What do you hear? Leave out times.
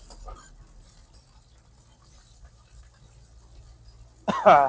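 A flat spatula stirring and scraping onions and chillies frying in oil in a metal kadai, with a faint sizzle.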